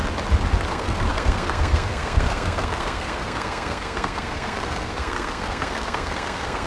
Chapel Fields, Helperthorpe, Malton, UK - inside poly tunnel ... outside thunderstorm ...
inside poly tunnel ... outside thunderstorm ... mics through pre amp in SASS ... background noise ...